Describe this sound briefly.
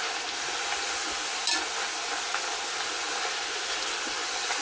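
Plantain strips deep-frying in hot oil: a steady sizzle with fine crackling. A few sharp clicks from the metal fork touching the pot as the pieces are turned.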